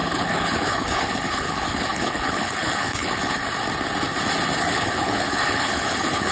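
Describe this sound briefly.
TNT Global Lights firework fountain burning: a steady rushing hiss from its spray of sparks and flame.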